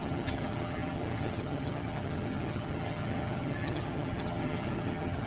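Steady low hum of room background, with a few faint clicks and rustles of plastic film and washi tape being pressed down on a diamond painting canvas.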